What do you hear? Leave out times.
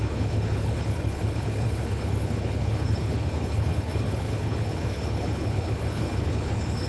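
Cummins ISL9 inline-six diesel of a 2011 NABI 40-SFW transit bus running at a steady note, heard from inside the passenger cabin as a constant low drone with a faint steady high whine. A few brief high squeaks come now and then.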